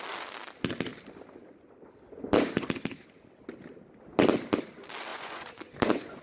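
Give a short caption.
Consumer fireworks battery firing in the night sky.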